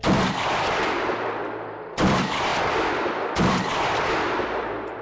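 Four single shots from a Mini Draco AK-pattern pistol in 7.62×39mm, fired at an uneven pace about one and a half to two seconds apart. Each is a sharp crack that trails off in a long echo.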